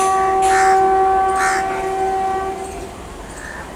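WAP4 electric locomotive's air horn: one long steady blast that stops about three seconds in.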